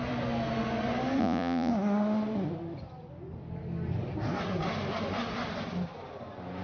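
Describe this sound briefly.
Racing car engines accelerating hard up the hill, the pitch climbing and dropping back with each gear change.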